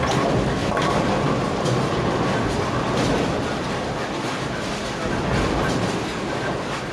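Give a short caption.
Bowling-centre din.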